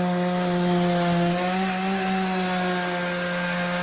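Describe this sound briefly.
Gas chainsaw running steadily under load, its chain cutting down into a large eucalyptus log in a vertical plunge cut through a homemade Alaskan chainsaw mill. The engine note holds steady, sagging briefly a few times as the cut loads it.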